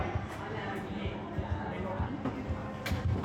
Soundscapes > Indoors
Sounds of a Busy Cafe
A busy cafe recorded on 22nd August, 2025 in Yeovil, Somerset, UK. Recorded with a Google Pixel 9a. I want to share them with you here.
food, Restaurant, town, talking, Busy